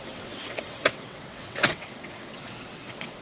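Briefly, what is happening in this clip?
Fillet knife cutting into a blackfin tuna along its backbone: short crunching and scraping sounds at irregular intervals, about a dozen, as the blade works through flesh and over bone.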